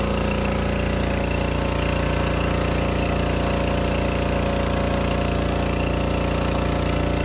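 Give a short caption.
Pressure washer running at a steady pitch throughout, with the hiss of its water spray hitting the car's body.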